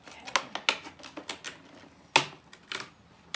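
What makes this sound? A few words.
plastic packaging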